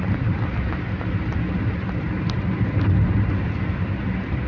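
Car interior noise while driving: a steady low rumble of engine and tyres on the road, swelling slightly about three seconds in, with a few faint ticks.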